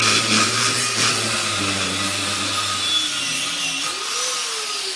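Angle grinder grinding through the weld on a transformer's welded steel core: a continuous grinding hiss over the motor's whine, which dips and rises with the pressure on the disc. Near the end it winds down, its pitch falling.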